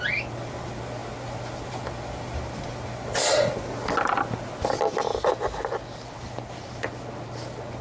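Plastic Littlest Pet Shop figurines handled and knocked against each other and the tabletop: a flurry of sharp clicks and taps, then a single click near the end. A breathy rush of noise comes just before the clicks, and two short rising squeaks come near the start.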